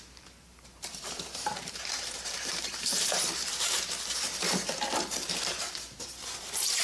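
Packaging being handled during unboxing: plastic wrap and cardboard rustling and crinkling as parts are lifted out of a foam-packed box, with a louder rustle and a knock near the end.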